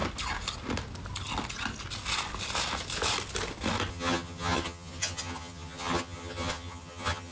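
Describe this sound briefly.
Close-miked crunching of soft white frost ice: bites into hand-packed lumps of shaved ice and chewing, mixed with gloved hands crumpling and squeezing the ice in the bowl. Dense crackly crunches throughout.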